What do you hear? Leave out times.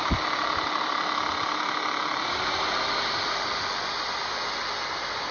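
Ryobi corded reciprocating saw running steadily as it cuts at a wooden concrete form board.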